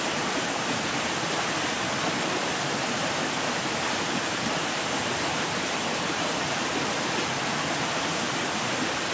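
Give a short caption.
Rushing water of a rocky stream, a steady, even rush.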